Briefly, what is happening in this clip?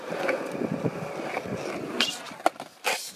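Skateboard rolling on concrete, its wheels rumbling, with a string of sharp clacks and knocks from the board and wheels striking the ground and a ramp.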